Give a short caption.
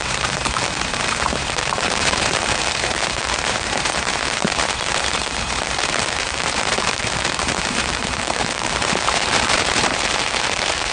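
Continuous dense crackling patter made of many small clicks.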